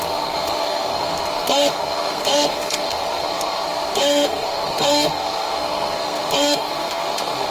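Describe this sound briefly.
Steady electrical hum made of several fixed tones.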